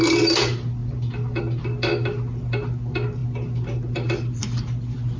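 Hand ratchet clicking in short runs as head bolts are turned down into the cylinder head of a Chrysler 360 LA V8, with a louder metallic rattle of tools near the start.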